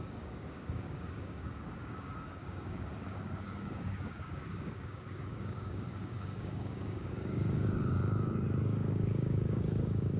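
Road traffic heard from a moving vehicle: the steady hum of engines and tyres of cars, trucks and motorcycles. About seven and a half seconds in it becomes a louder low rumble.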